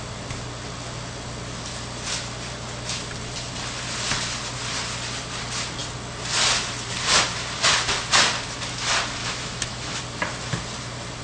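A steady low hum, with a run of short knocks and scrapes in the second half, the loudest about seven and a half to eight and a half seconds in.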